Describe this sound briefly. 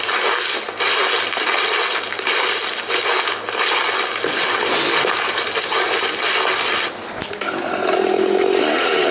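Homelite XL12 two-stroke chainsaws running in spliced recordings. The engine revs up and back down.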